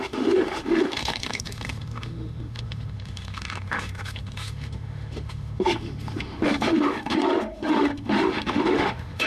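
A perforated steel skimmer stirring yogurt into wet mutton keema masala in a large metal pot: wet, sloppy mixing strokes with sharp clicks of the ladle against the pot. There is a quieter spell in the middle, then the stirring picks up again.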